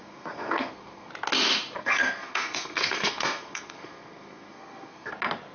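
Shot from an HPA-converted Amoeba Striker bolt-action airsoft sniper rifle firing a BB through a chronograph: a short puff of released air about a second in. Around it come a run of sharp mechanical clicks from the rifle being handled and its bolt worked.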